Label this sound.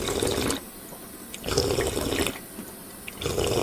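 water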